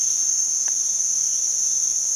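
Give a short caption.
Insects in the trees keeping up a steady, unbroken high-pitched drone.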